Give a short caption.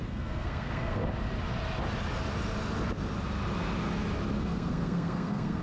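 Motorcycle riding along a road, heard from a helmet-mounted camera: a steady rush of wind and road noise over the bike's engine running, with passing two-wheeler traffic.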